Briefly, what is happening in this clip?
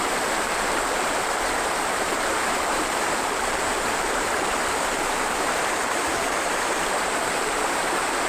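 Mountain valley stream flowing: a steady, even rush of water with no breaks.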